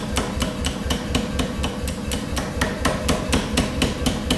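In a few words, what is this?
power hammer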